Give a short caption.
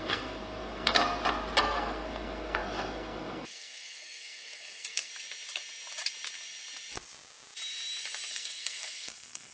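Metal clinks and irregular clicking of hand tools as a steel bracket is bolted onto a motorbike frame and engine.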